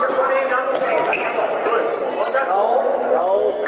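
A football being kicked and bouncing on a sports-hall floor during a youth indoor match, with several voices shouting at once, all echoing in the hall.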